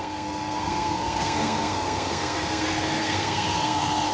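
BWD5-40 stainless steel variable-speed booster pump running with a steady whine, holding 3 bar. It gets louder over the first second or so, with more rushing hiss, as the outlet valve is opened and the pump speeds up to meet the higher flow.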